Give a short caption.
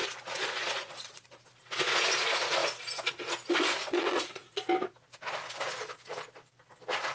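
Ice cubes being tipped from a plastic pitcher onto a plastic pitcher lid.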